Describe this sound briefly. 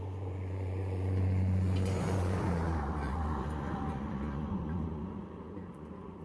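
Road traffic going by on an interstate highway.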